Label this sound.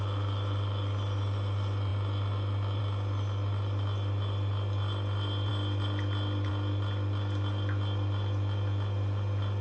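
espresso machine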